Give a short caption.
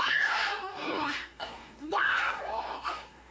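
Baby laughing in repeated bursts.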